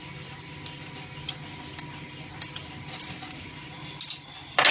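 Light ticks and clicks of a brass inline fuel adapter and pressure gauge being handled and turned by hand. About four seconds in come a couple of sharp metal clinks, then near the end a louder, brief metallic clatter of metal parts against the workbench.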